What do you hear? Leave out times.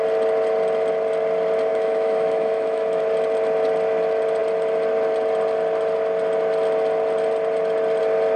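A few clicks and knocks.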